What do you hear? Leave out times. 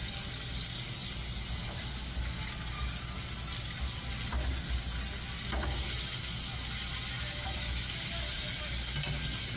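Pork chops sizzling steadily in a frying pan, with a few sharp knocks of a cooking utensil against the pan.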